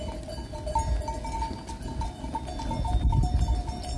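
Bells on a large flock of sheep ringing: several bells of different pitch clink over and over, on top of a low rumble.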